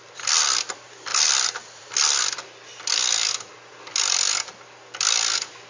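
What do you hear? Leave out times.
Socket ratchet with a 5/8 in socket working a spray gun's fluid inlet fitting loose.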